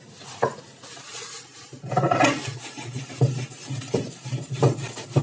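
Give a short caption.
Parts of a homemade wooden bar clamp being handled and fitted together: wooden blocks knocking and sliding on a wooden workbench, and a steel threaded rod turned by its wooden handle, rubbing and scraping.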